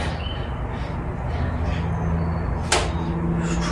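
A quiet room with a steady low hum and one sharp click about three seconds in.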